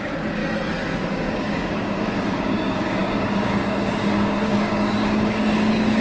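Helicopter engine and rotor running, heard from inside the cabin: a dense steady noise with a low hum and a thin high whine, growing gradually louder.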